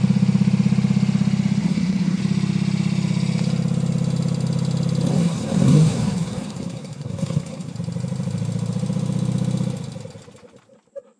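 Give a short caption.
1975 BMW R75/6's air-cooled flat-twin engine idling steadily.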